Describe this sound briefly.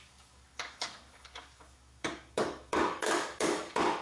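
Soft-faced hammer tapping the front crankshaft of a 1956 Ariel Square Four engine to drive the crankcase halves apart. A few single taps.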